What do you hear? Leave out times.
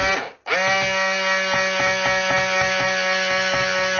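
Electric stick blender running in thickening soap batter, a steady motor whine. It starts with a few short pulses.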